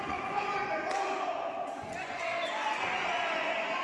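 Thuds of wrestlers hitting the ring canvas, a few sharp impacts ringing in a large hall, under raised, drawn-out voices.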